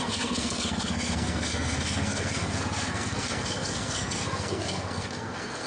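A small motorbike engine running with a low hum that dies away about halfway through, over repeated light clicks and rattling.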